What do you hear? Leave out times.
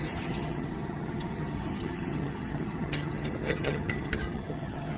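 Canister gas stove burning steadily with an even hiss under a frying pan.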